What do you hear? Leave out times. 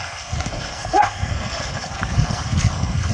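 A pair of bullocks wading and hauling a plough through a flooded paddy field: steady sloshing and squelching of hooves and plough in water and mud.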